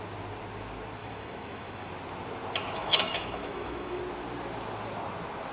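A short cluster of metallic clinks about two and a half seconds in as the steel caliper bracket and its bolts are handled and started by hand, over a steady low hum from the shop.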